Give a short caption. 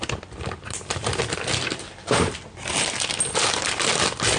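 Small resin pendants clicking and clinking together as they are handled, with rustling packaging.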